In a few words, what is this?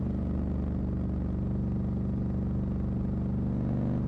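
motorcycle engine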